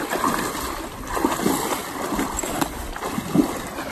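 Shallow marsh water sloshing and splashing irregularly, a few soft splashes a second, as hunters wade through it in waders.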